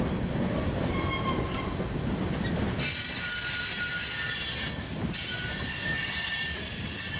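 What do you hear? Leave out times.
Freight train of covered hopper cars rolling past, with a steady low rumble of steel wheels on rail and clicking over the rail joints.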